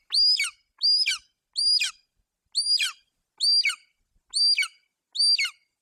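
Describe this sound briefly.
Golden eagle nestling near fledging giving its begging call over and over.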